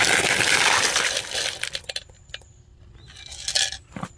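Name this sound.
cat food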